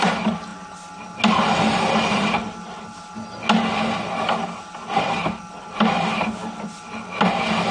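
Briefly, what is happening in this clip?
Sewer inspection camera's push-rod cable being pulled back out of the line and fed onto its reel.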